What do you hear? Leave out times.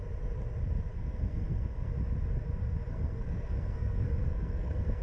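Wind rush and buffeting on a camera microphone while a bicycle rides fast on smooth asphalt, a steady heavy low rumble.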